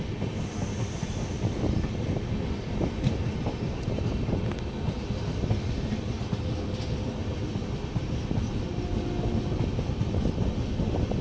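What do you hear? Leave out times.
Indian Railways passenger train running through a station, heard from an open coach window: a steady running noise of steel wheels on the rails.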